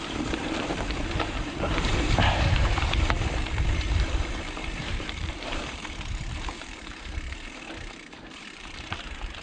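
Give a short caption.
Mountain bike rolling along a dirt trail.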